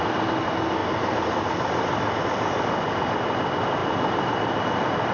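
Steady running noise of semi trucks idling in a line of stopped highway traffic, with a faint steady high tone running through it.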